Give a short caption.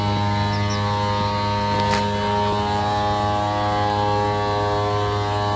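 Steady electrical buzzing hum, holding one pitch with many overtones throughout.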